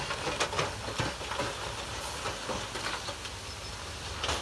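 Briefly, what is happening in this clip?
Heavy earthmoving machine's diesel engine running with a steady low drone.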